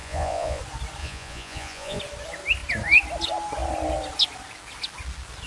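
A dove cooing faintly in short low phrases, one near the start and a longer run from about one and a half to four seconds in, with small birds chirping high-pitched in between. A low rumble of wind or handling noise sits underneath.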